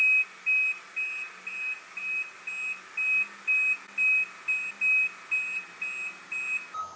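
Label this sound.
reversing alarm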